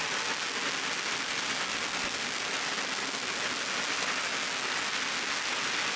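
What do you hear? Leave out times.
A ground fountain ("volcano") firework hissing steadily as it sprays sparks, its rushing hiss growing gradually louder as the fountain builds.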